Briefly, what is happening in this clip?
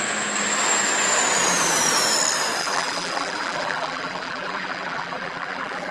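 Twin-engine turboprop airliner, a Bombardier Dash 8 Q400, passing low overhead on its landing approach. A steady drone with a high whine.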